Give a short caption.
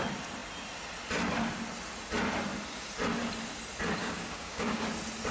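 LMS Stanier Black 5 steam locomotive hissing steam steadily.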